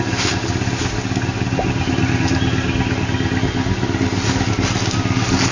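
An engine running steadily with an even hum, with a few faint clicks over it.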